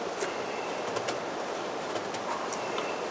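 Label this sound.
kindling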